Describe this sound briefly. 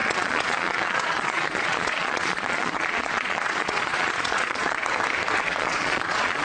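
Theatre audience applauding for the cast at a curtain call: dense, steady clapping of many hands.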